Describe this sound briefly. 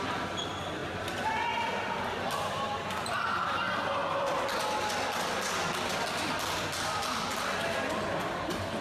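Badminton rackets striking a shuttlecock during rallies.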